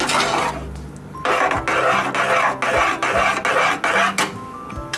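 A metal spoon stirring thick rasam rice in an aluminium pressure cooker, scraping against the pot's bottom and sides. There is a lull from about half a second in, then the scraping resumes and eases off near the end.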